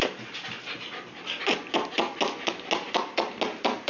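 A dog making a rapid, regular run of short, sharp vocal sounds, about four a second, starting about one and a half seconds in. One sharp sound comes at the very start.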